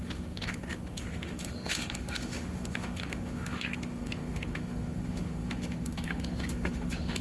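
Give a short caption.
A tortoiseshell cat chewing wet cat food and crunching dry kibble close to the microphone, with many small crunches throughout.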